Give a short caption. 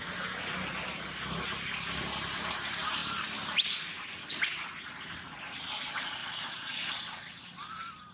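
Baby long-tailed macaque crying.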